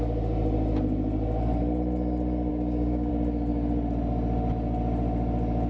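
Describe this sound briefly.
Mazdaspeed 3's turbocharged 2.3-litre four-cylinder starting up and settling into a steady idle, heard from behind at the exhaust.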